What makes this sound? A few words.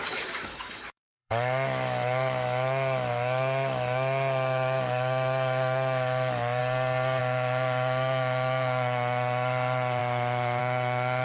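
buzzing drone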